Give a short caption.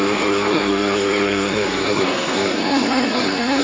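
Open-class pulling truck's diesel engine running flat out under heavy load as it drags a weight-transfer sled.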